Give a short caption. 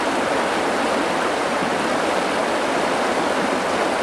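Steady, even rush of flowing river water, with no changes or separate events.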